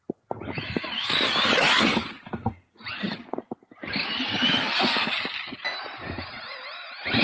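Losi LMT RC monster truck's electric motor whining with wavering pitch as it drives, its tyres churning through snow. It comes in several short stretches separated by brief silences, with a louder burst near the end.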